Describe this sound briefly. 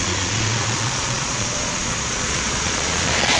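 Double-decker bus at a stop.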